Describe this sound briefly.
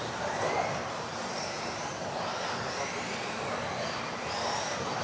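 Several radio-controlled off-road racing cars with modified-class brushless electric motors racing together. Their motors whine in pitch glides that rise and fall over and over as the throttle is opened and closed, over a steady background of noise.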